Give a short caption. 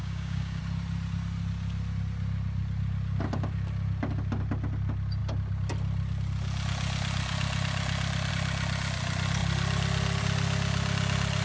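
Turbocharged Acura RSX Type-S's 2.0-litre four-cylinder engine idling steadily.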